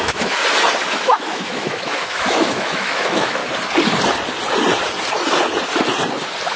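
Muddy floodwater splashing and churning as a domestic goose paddles and flaps its wings through it and a person wades after it, with a run of short swishing splashes.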